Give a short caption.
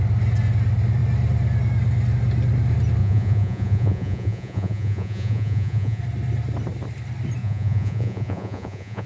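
Rock crawler's engine running under load as it climbs a steep rock ledge.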